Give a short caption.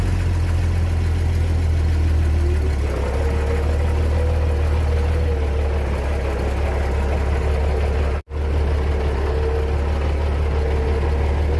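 Tractor engine running as the tractor drives slowly over beach sand.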